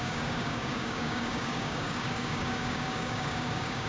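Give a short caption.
John Deere 6155R tractor's six-cylinder diesel running steadily under load while its front plow pushes snow off the road.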